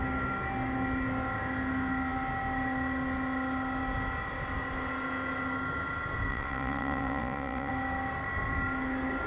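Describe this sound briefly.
Steady machinery hum of a HUSS Ranger ride standing in its station: a constant high whine over a low rumble.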